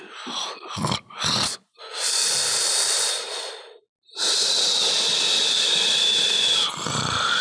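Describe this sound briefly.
A person snoring loudly.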